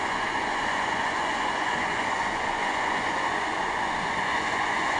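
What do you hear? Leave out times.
Nickel Plate Road 765, a Lima-built 2-8-4 Berkshire steam locomotive, venting steam from the top of its boiler in a steady hiss, blowing off built-up excess pressure so the engine can cool down.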